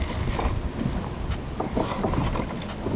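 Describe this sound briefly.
Clicks and knocks of fishing gear being handled in a kayak.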